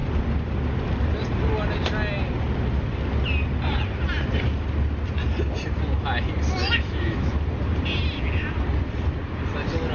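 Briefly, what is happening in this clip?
Steady low rumble of a moving passenger train heard inside the carriage, with a baby's short high squeals and adults' cooing and laughter over it.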